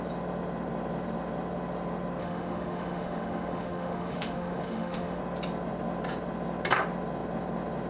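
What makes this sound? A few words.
knife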